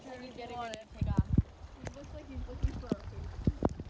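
Indistinct voices talking, broken by several sharp knocks, over a low rumble.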